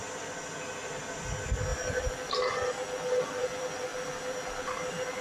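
KitchenAid stand mixer running at low speed, its motor humming steadily as the beater works chilled butter into flour and icing sugar for a rub-in sweet pastry. A few dull knocks come about one and a half to two and a half seconds in.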